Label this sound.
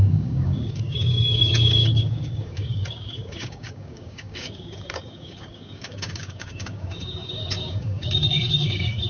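screwdriver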